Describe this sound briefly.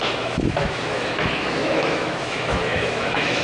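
Indistinct voices, with scattered knocks and footsteps, inside a stone building.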